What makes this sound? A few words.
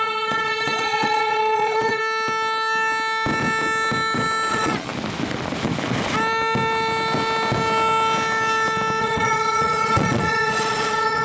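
plastic horn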